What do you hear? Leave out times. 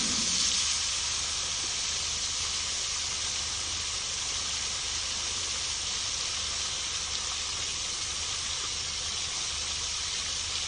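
Fountain's tall central water jet and arcing side jets falling into the basin.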